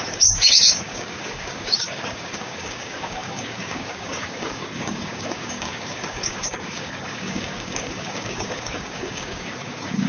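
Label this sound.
songbird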